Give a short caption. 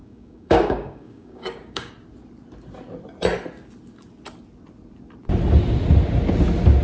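A few short clinks and knocks of tableware on a table.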